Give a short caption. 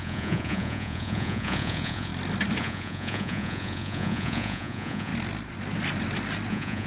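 Tractor engine running steadily while pulling a Massey Ferguson 124 square baler through windrows. A few sharp knocks come from the baler at work.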